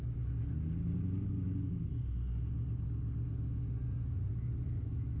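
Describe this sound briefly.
Supercharged Ford Mustang V8 idling, a steady low rumble heard from inside the cabin.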